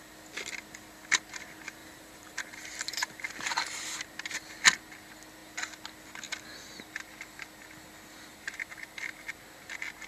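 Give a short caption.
Small plastic 1/28-scale RC cars handled on a tabletop: irregular clicks and knocks of plastic bodies and rubber wheels being picked up and set down.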